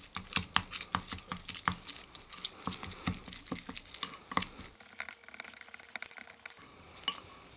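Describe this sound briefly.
Diced raw tuna and nori being stirred with soy sauce in a small ceramic bowl.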